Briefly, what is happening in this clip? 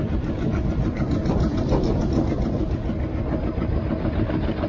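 A small boat's Tianli 1115 single-cylinder diesel engine chugging steadily while underway.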